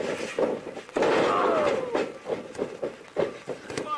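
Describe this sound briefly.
Indistinct voices talking and calling out, with no clear words, mixed with short scuffling knocks.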